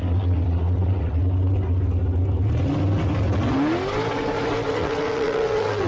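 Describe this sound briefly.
Dragster engine running loud and close to the onboard microphone with a steady low drone.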